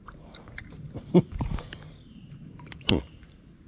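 A few short knocks and thuds from hauling a magnet-fishing catch up beside a kayak, the loudest about one and a half seconds in and another near three seconds. A steady high insect buzz runs behind them.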